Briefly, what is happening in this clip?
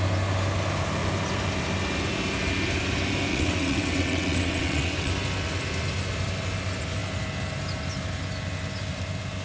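A Case International 7110 Magnum tractor's turbocharged six-cylinder diesel engine running steadily as it pulls a corn planter.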